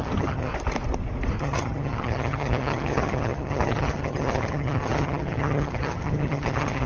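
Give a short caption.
Wind buffeting the action-camera microphone while a downhill mountain bike rolls fast over a dirt trail, with tyre noise and frequent clicks and rattles from the bike over bumps.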